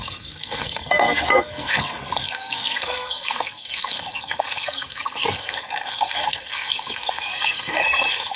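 Water splashing and trickling as frogs are scrubbed by hand in a plastic basin of water under a thin running stream. Short high chirping calls come and go throughout, with a loud call about a second in.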